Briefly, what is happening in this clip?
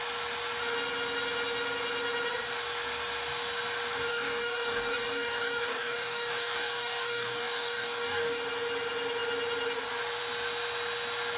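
Shapeoko XL CNC router with its Carbide 3D trim router spinning with a steady high whine while milling dowel holes in a pine board.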